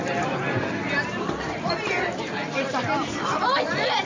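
Indistinct background chatter of several people talking in a room, with one voice coming up louder near the end.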